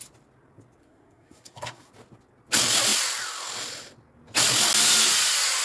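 Corded electric drill boring a hole through a eucalyptus wood batten, run in two bursts: a short one about two and a half seconds in, then after a brief pause a longer one that gradually tails off before stopping near the end. Before that, faint clicks of the wood being handled.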